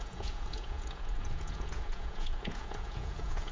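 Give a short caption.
Battered chicken pieces deep-frying in hot oil in a saucepan.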